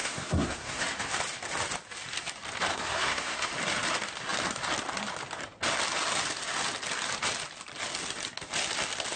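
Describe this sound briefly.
Baking paper crinkling and rustling as it is folded and pressed into a metal loaf tin to line it.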